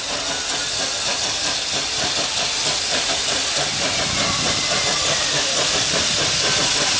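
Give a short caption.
Propane-fired 4-4-0 tender steam locomotive, built by Crown Metal Works in 1979, approaching on narrow-gauge track: hissing steam and a rhythmic exhaust beat, growing steadily louder as it comes closer.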